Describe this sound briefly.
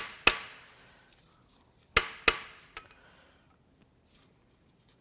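Hammer striking a brass drift against the seized rod and piston of a rusted, locked-up Chevrolet 454 big block.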